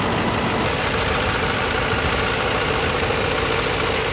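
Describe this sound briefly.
Scania R tipper truck's diesel engine idling steadily.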